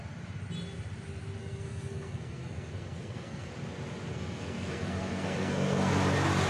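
A motor vehicle's engine running, getting louder over the last two seconds or so.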